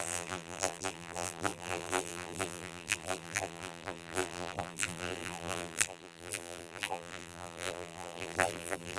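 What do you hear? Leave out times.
Close-up wet eating sounds: fingers squishing and mixing rice and pangas fish curry on a plate, and a mouth chewing, a steady stream of small wet clicks and smacks.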